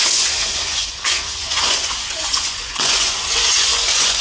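Rustling and crackling of grass and dry stalks being handled or stepped on, in a few short bursts, with one sharper crackle a little past two and a half seconds in.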